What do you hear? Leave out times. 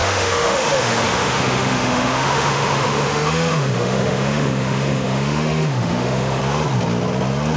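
ATV engines pushing through deep mud and water.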